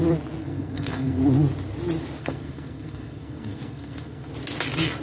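Giant honey bees buzzing as they fly close past the microphone, the pitch wavering as each one passes, with a few sharp knocks and crackles in between.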